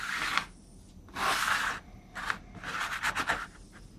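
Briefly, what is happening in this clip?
Hands at work on a small wooden part: several short rubbing and scratching noises.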